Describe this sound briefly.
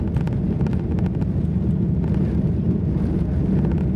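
Airbus A340-600 on its takeoff roll, heard from inside the cabin over the wing: its Rolls-Royce Trent 500 engines at takeoff power and the rush of air make a steady, deep rumble. Light rattles and knocks come through more often as it gathers speed.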